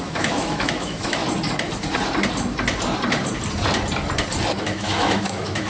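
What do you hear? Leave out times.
Spring-making machinery running, with a rapid, continuous clicking and clatter over a steady hum.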